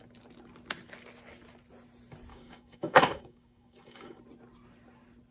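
Shoes being handled on a workbench: a light click about half a second in, then one short, louder knock about three seconds in, over a faint steady hum.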